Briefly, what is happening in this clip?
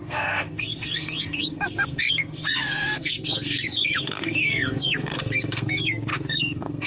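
Myna singing continuously: a rapid, varied run of clear rising and falling whistles mixed with short harsh squawks and chirps, with hardly a pause.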